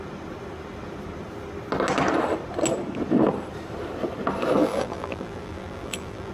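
Metal parts of a wireline conveyance wheel, the wheel and its hub, clinking and knocking together and against a tabletop as the wheel is fitted to the hub: a run of sharp clicks and a few heavier clunks starting about a third of the way in, with one last tick near the end, over a steady room hum.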